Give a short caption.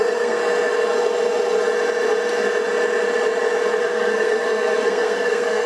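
Fume hood exhaust fan running with a steady hum.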